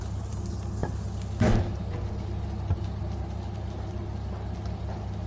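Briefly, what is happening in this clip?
Fried rice sizzling in a wok over a gas burner, under a steady low hum.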